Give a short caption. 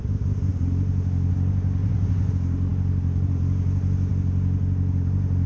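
Motorcycle engine on the move, pulling up through the gears with its pitch climbing in steps.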